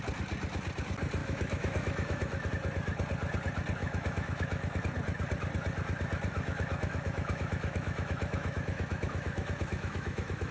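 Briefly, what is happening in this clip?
Screw-type oil press (expeller) running with its drive engine, a steady engine sound with fast, even pulses.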